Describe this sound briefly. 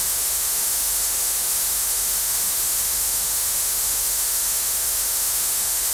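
Television static from a blank channel: a steady, unbroken hiss, strongest in the high treble, with a low rumble underneath.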